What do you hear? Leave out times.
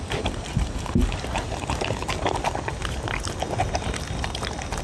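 Two dogs eating soft chicken, egg and bell pepper from wooden bowls close to a microphone: continuous wet chewing and licking, with many small clicks and knocks against the bowls.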